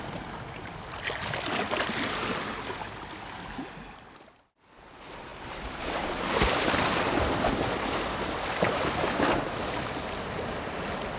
Shimen, New Taipei City - The sound of the waves
桃園縣 (Taoyuan County), 中華民國, 25 June 2012, 15:33